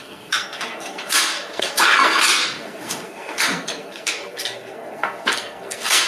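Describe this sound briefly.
Metal clicks and clanks of block-style adjustable dumbbells being handled as their weight selector pins are pulled and reset.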